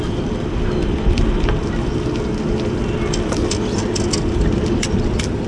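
Wind buffeting the microphone, a steady low rumble, with a few faint light ticks scattered through it.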